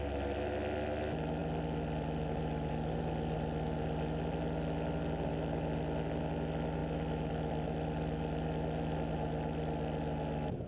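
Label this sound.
paramotor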